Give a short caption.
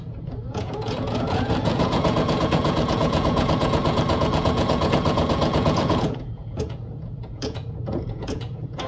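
Home embroidery machine stitching out a design.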